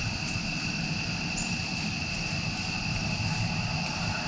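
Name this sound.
cricket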